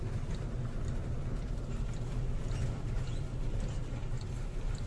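Steady low engine and road rumble inside the cab of a moving vehicle, with a few faint light ticks.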